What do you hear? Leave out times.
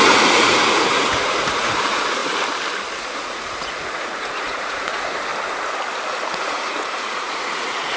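Small waves breaking and washing up a shallow beach.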